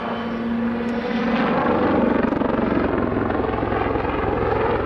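Westland Lynx helicopter flying a display manoeuvre: a fast, steady chop of the main rotor blades with twin-turboshaft engine noise, swelling a little about two seconds in.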